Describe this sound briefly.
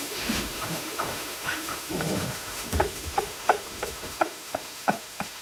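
Two dogs, a Bernese mountain dog puppy and a larger short-haired dog, moving about and playing on a tiled floor.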